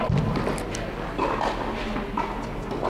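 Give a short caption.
Tennis balls being struck by rackets and bouncing on an indoor hard court, a string of sharp pops and knocks with echo from the hall, over background voices talking.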